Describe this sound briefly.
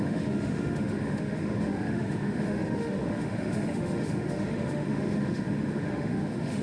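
Cabin noise of an Airbus A220-300's Pratt & Whitney PW1500G geared turbofans at takeoff thrust, heard from inside the cabin: a loud, steady, deep rush through the takeoff roll and liftoff into the climb.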